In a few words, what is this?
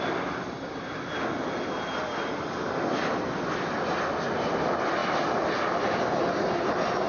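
jet airliner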